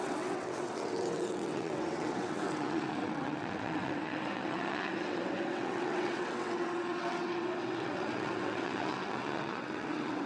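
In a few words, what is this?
race trucks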